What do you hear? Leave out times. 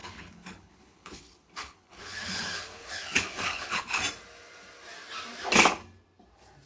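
Kitchen handling noise: utensils and a plate clattering and scraping while a knife and pizza cutter are got out, with a few sharp knocks.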